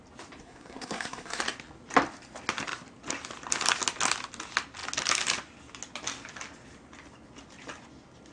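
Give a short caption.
A person slurping and chewing instant noodles with a wet, noisy mouth, in repeated short bursts separated by quiet gaps.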